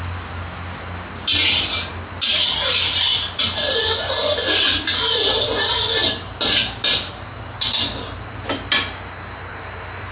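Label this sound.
wok and spatula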